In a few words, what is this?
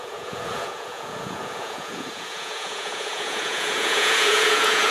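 electric locomotive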